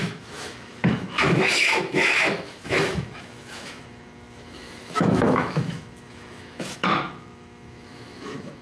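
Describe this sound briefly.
Metal bench hand plane taking shavings off a sipo mahogany board.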